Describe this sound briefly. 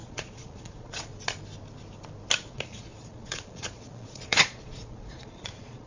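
A deck of tarot cards being shuffled by hand: irregular soft slaps and snaps of cards against each other.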